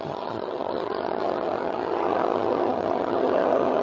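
NASCAR Sprint Cup stock car's restrictor-plate V8 running flat out in the pack, heard through its in-car camera as a steady drone with a few held tones, slowly growing louder.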